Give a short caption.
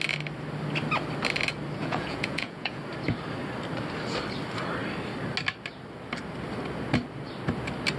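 Steel tire irons clinking and scraping against a steel wheel rim as a tire bead is pried over the rim by hand: a scatter of sharp metallic clicks and knocks.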